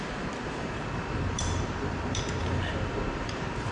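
A few faint, separate metallic clicks of a hand wrench being worked on a truck engine, about half a second to a second apart, over a low steady hum.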